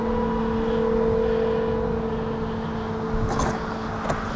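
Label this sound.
engine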